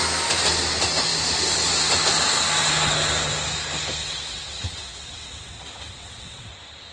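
The Yuzawa Shu*Kura excursion train, a set of diesel railcars, passes close by with a steady low engine hum and hissing wheel-on-rail noise. The noise fades away from about three and a half seconds in as the train runs off. There is a single sharp knock about four and a half seconds in.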